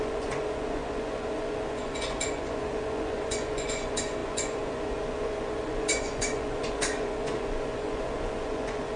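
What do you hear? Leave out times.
Light metallic clinks and taps of small steel latch parts being handled and set down on a sheet-steel seat tray, coming in a few short clusters. A steady hum runs underneath.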